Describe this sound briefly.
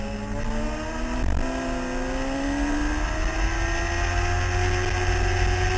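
Motorcycle engine at speed on a race track, heard onboard: the revs drop several times, as for braking into corners, and climb again under throttle.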